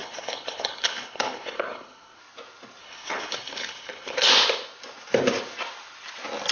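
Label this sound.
cordless drill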